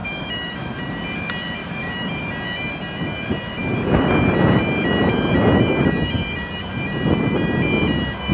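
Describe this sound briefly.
Wind buffeting the microphone in gusts.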